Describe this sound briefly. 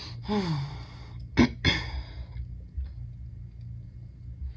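Sunglasses being handled close to the microphone: a run of small clicks and light rattles from the frames and the dangling raindrop charms on their chains.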